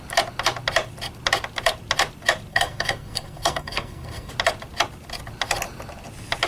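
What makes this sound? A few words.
hose reel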